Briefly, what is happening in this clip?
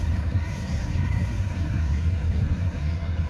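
Union Pacific freight train of double-stack container cars and autorack cars rolling past: a steady, heavy rumble of steel wheels on rail.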